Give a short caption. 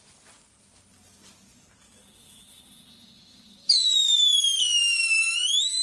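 A small Funke category 1 ground firework hissing as it sprays sparks.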